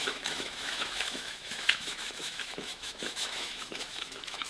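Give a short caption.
Close-miked chewing and crunching of steak fat and gristle, with a paper napkin crinkling.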